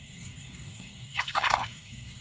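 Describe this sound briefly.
Hand splashing in shallow muddy paddy water while grabbing a rice-field crab.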